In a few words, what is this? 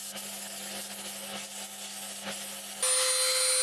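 rotary tool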